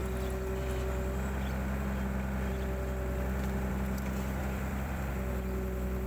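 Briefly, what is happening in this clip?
Mitsubishi 120 excavator's diesel engine running steadily while it digs out a drain.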